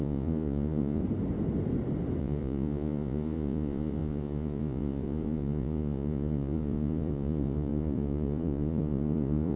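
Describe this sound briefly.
Ocean surf breaking on a sandy beach: a steady low rumble of waves with little hiss above it.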